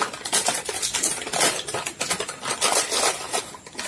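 Crisp potato chips crunching as they are bitten and chewed fast, mixed with the crinkle of plastic chip packets being dug into: irregular sharp crackles, several a second.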